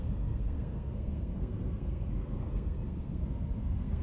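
Steady low rumble of a running car heard from inside its cabin as it is eased into a parking space.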